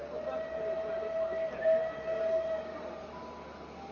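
Steam whistle of the Merchant Navy class locomotive 35028 Clan Line, one long steady blast lasting about three and a half seconds.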